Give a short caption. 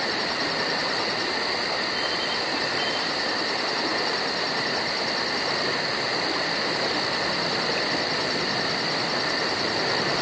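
Chorus of crickets or similar insects, steady high-pitched trilling with a fast even pulse, over a steady background hiss.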